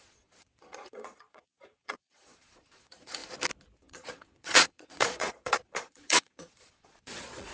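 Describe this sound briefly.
Assembly handling sounds as Snapmaker Artisan parts are fitted: a series of irregular clicks, knocks and taps.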